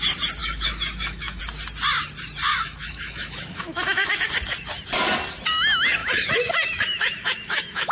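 Steel crockery, a cooking pot and a steel mug, banged together in a rapid metallic clatter, with one loud crash about four and a half seconds in. Snickering laughter runs alongside.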